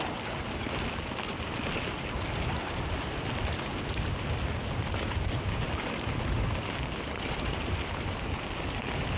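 Wind rushing over the microphone and the tyres of a dog-pulled kick scooter rolling fast over a dirt forest trail, a steady rumbling hiss with scattered small ticks.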